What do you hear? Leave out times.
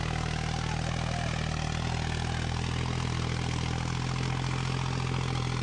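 A Farmtrac tractor's diesel engine running steadily and loudly.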